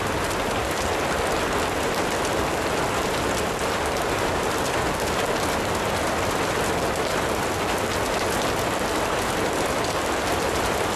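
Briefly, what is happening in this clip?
Steady gentle rain falling, an even hiss peppered with fine scattered drop ticks.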